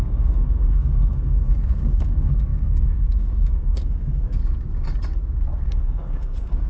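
A car being driven on a city road: a steady low rumble of engine and road noise, with light scattered clicks and rattles through the middle.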